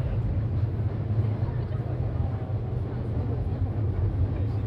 Soundscapes > Urban
passadeira IV
Recorded with an old Zoom H2N, crossing Ueno, in Tokyo.
cityscape, crossing, field-recording, japan, tokyo, ueno